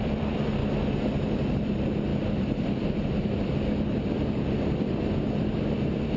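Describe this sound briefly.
2011 Triumph Speed Triple's 1050 cc three-cylinder engine running at a steady cruising speed, its pitch holding nearly level, under a constant rush of wind and road noise.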